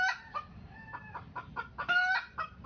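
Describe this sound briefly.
Chicken cackling.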